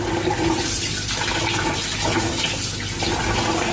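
Kitchen tap running in a steady stream into a stainless-steel sink, the water splashing as hands rinse under it, with a few small clicks.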